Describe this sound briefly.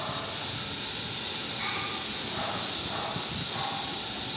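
BR Standard Class 4 steam locomotive No. 76079 hissing steam steadily as it rolls slowly in.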